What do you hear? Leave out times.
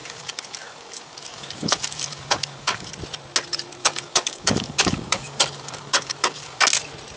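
Chicken Hawk hatchet, a carpenter hatchet modified with an undercut bit, carving a wooden spoon blank: a run of short cuts and paring strokes heard as quick clicks and scrapes of steel on wood.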